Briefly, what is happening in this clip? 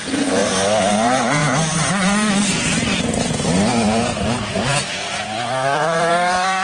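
Off-road dirt bike engines revving up and down as riders work the throttle through a muddy enduro course.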